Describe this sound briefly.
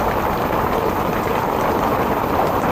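Steady hiss of light drizzle falling on lake water and a wet bank.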